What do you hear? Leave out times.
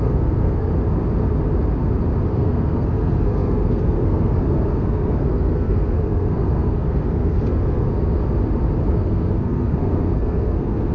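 Airbus A320 cabin noise in flight, heard at a window seat over the wing: a loud, steady, low rumble of the engines and rushing air, with a faint steady hum above it.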